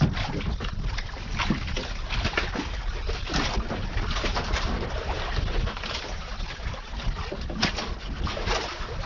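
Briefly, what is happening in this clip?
Wind buffeting the microphone and water rushing past the hull of a moving outrigger fishing boat, a heavy low rumble with scattered irregular knocks.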